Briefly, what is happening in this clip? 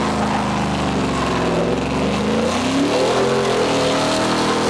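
Pickup truck engine revving hard through a burnout, its pitch climbing and falling again and again as the rear tyres spin in a cloud of smoke.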